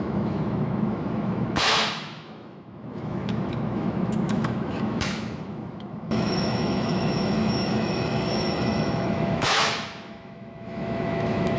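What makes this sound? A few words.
air rifle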